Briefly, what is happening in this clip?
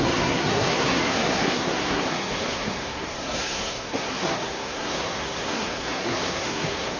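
Steady rush of churning sea water from a moving cruise ship, with wind blowing across the microphone.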